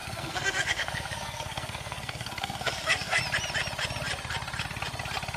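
Steady, rapid, even chugging like a tractor engine, with short high chirps over it about half a second in and again around two and a half seconds in.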